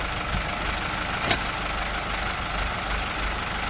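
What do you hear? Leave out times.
Hydraulic system of a mobile LED stage truck running with a steady drone as the truck's side wing is lowered out into a stage floor.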